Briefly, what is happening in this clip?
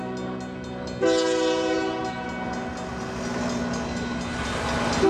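Freight locomotive's multi-chime air horn sounding the grade-crossing signal.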